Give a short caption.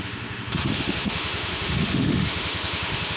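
An engine runs steadily with a low hum throughout. Over it come several knocks and thumps of canes and tools handled and cut on a wooden board.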